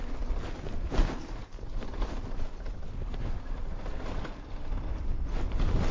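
Wind buffeting the microphone while the Eahora AM100 electric mountain bike is ridden over a bumpy dirt track, with scattered rattles and knocks from the bike over the bumps.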